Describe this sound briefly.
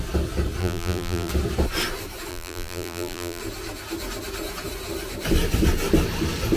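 Hand rubbing down the sealed wooden frame of an old step-ladder chair, a run of dry scratchy rubbing strokes.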